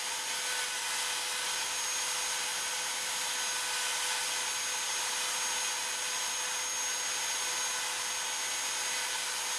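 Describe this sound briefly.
Router spindle of a BobsCNC E3 desktop CNC machine running steadily as its V-bit carves star shapes into wood: a steady high-pitched whine over a constant hiss of cutting.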